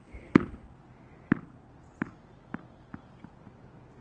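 Something bouncing on concrete: six sharp knocks coming faster and fainter, the first the loudest, as it settles.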